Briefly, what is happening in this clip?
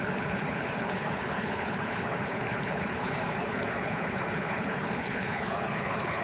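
Propane weed torch running steadily, its flame jet blasting into a cast iron skillet of ribeyes and butter, with a loud, continuous rushing noise.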